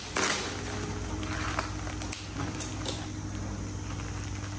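Packaging being handled and unwrapped, rustling and crinkling in a few short bursts over a steady low hum.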